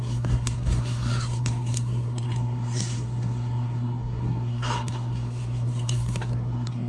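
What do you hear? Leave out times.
A blade cutting a whole steelhead on a plastic cutting board: scattered soft scrapes, squishes and clicks.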